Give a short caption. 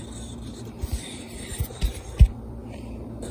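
Pot of red beans and rice simmering on an electric stove, with soft bubbling hiss over a steady low hum.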